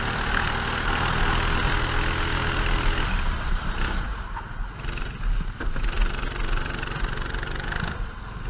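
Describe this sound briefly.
Racing kart engine running hard through a lap, its revs rising along the straights and falling away in several short dips where the driver lifts for corners, with wind and road noise on the onboard microphone.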